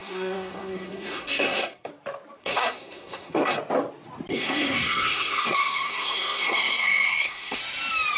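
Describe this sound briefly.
Cordless Makita impact driver driving screws into wood in a series of short bursts with pauses between.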